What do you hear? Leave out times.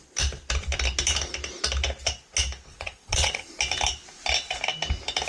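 Irregular metal clicks, clinks and knocks of a long Allen key working the cylinder head bolts out of a Poulan 3400 chainsaw, with the bolts and tool being handled.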